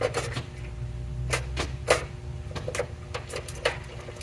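Irregular light clicks and rattles of small parts being handled while someone rummages for a resistor, over a low steady hum. The sharpest click comes about two seconds in.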